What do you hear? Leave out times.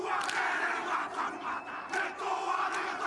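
Māori haka performed by a rugby team: a line of men shouting the chant in unison, punctuated by many sharp slaps.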